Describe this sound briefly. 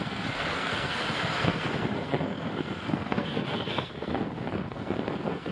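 Steady wind rush on the microphone of a camera mounted outside a moving car, mixed with the car's tyre and road noise.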